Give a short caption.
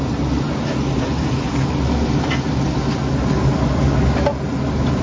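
Food sizzling on a hot flat-top griddle in a busy kitchen, a steady frying hiss over a low mechanical hum, with scattered light clicks and clinks of utensils.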